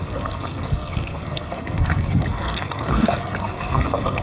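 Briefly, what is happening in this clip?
Stream water flowing over rocks, recorded with the camera submerged: a steady, muffled rushing and trickling, with scattered small clicks and a few dull knocks.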